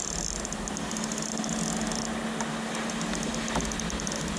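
Fishing reel ticking with faint, quick clicks while a hooked bigfin reef squid pulls on the line. A high fizzing in the mix cuts off about one and a half seconds in, over a steady low hum and water hiss.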